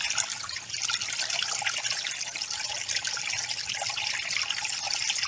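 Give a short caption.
Small stone waterfall trickling steadily over stacked flat rocks into a shallow pebble pool.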